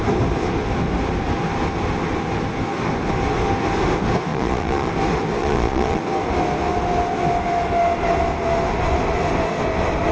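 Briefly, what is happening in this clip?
Osaka Metro Tanimachi Line 22 series subway car (Hitachi GTO-thyristor VVVF traction equipment) running in the tunnel, heard from inside the car. There is a steady loud rumble of wheels on rail.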